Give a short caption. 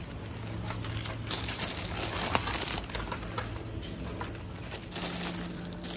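Plastic packaging crinkling and rustling as a bagged lettuce is handled, with a few sharp clicks, over the steady low hum of a supermarket's refrigerated display cabinets.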